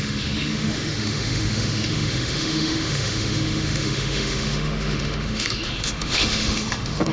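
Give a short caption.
A steady engine drone.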